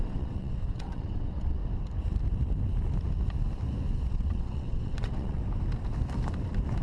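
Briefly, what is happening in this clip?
Mountain bike riding fast down a dirt forest trail, heard as a loud steady rumble of wind buffeting the action camera's microphone and of tyres on the ground, with an occasional sharp click or rattle from the bike.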